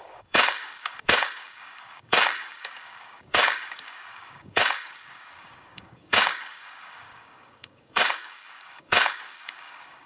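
A 9mm Glock pistol with a Tactical Kinetics aftermarket barrel, fired slow and deliberate from a bench rest: eight single shots about one to two seconds apart. Each shot is followed by a short echo that dies away.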